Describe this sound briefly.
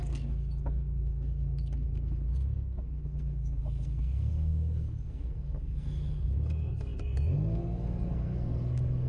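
Mitsubishi Pajero's 3.0-litre V6 petrol engine heard from inside the cabin, working through mud.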